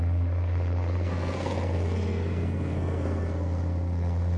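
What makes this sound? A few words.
tank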